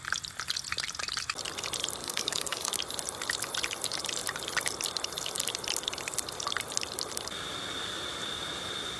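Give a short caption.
Potato snack pieces deep-frying in a pan of hot oil.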